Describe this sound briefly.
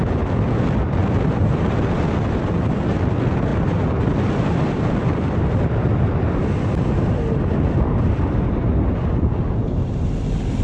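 Riding noise of a small motor scooter.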